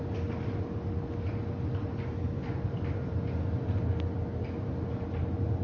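Regular ticking, about two ticks a second, over a steady low hum.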